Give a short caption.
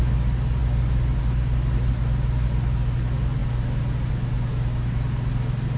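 Steady low hum with a faint hiss underneath, unchanging throughout: the background noise of the recording, with no speech.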